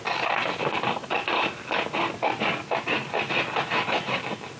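Scissors snipping straight across a sheet of watercolour-painted paper: a quick run of short, crisp cuts, about four a second, that stops near the end.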